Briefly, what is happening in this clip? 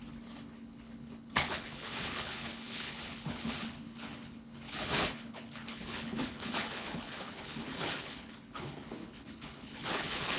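Plastic carrier bag rustling and crinkling as groceries are pulled out of it, with occasional light knocks as items are set on a wooden table.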